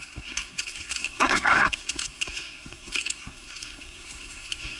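Mountain bike rattling and clicking over a rough, root-strewn dirt trail, heard from the rider's own bike, with a louder burst of clatter about one and a half seconds in.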